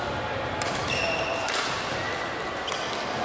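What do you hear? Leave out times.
Badminton rallies in a large reverberant hall: sharp racket strikes on the shuttlecock and short squeaks of court shoes on the wooden floor, over a background of indistinct chatter.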